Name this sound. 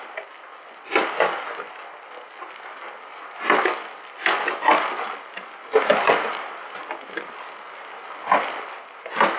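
hail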